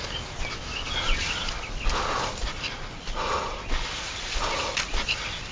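Heavy, tired breathing of a person climbing a steep slope, one breath about every second, with a few sharp snaps of footsteps on twigs and leaves.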